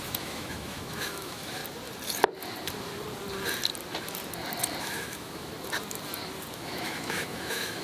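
Kitchen knife cutting raw liver over a plastic bowl: soft wet squishing with scattered small clicks, and one sharp click about two seconds in.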